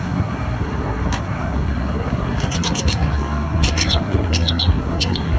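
A songbird singing in short, high chirps. A quick cluster comes about halfway through, then a run of brief down-slurred notes, all over a steady low rumble.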